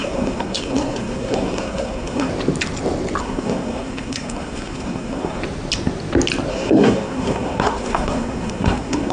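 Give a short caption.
Close-up eating sounds of rice and fish curry eaten by hand: steady chewing with many short, wet mouth smacks and clicks.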